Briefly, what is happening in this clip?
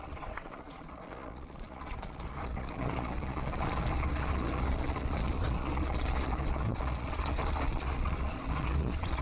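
Mountain bike riding down a dirt trail: tyre roar, rattling and knocks from the bike, and wind on the microphone.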